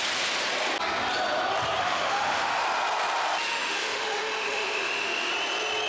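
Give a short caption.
Basketball game sound in an indoor sports hall: a ball bouncing on the hardwood court over the hubbub of spectators' voices.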